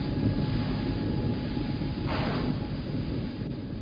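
A deep, steady rumble with a faint held tone above it, and a single falling whoosh about two and a half seconds in.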